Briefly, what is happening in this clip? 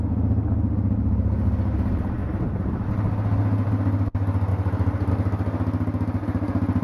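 Tillotson 212cc single-cylinder four-stroke go-kart engine running loud through a 3 ft open straight-pipe header with no muffler, a deep, bass-heavy exhaust note.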